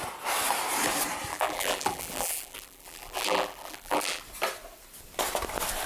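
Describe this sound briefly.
Cardboard scraping and rustling as a smaller cardboard box is slid out of a larger shipping box and handled, in irregular bursts with a few light knocks.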